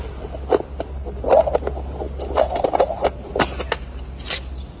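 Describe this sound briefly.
Hollow 3D-printed plastic dragon eggs and an articulated plastic dragon being handled among spider plant leaves: a brief leaf rustle.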